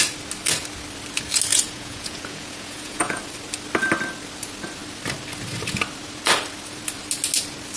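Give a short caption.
Fresh green pea pods being shelled by hand: scattered sharp snaps and clicks as the pods are split and peas drop into a ceramic bowl, with short rustles of the pods. A faint steady hum runs underneath.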